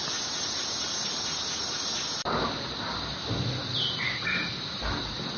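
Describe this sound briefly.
Tropical rainforest insect chorus: a steady, shrill, high drone.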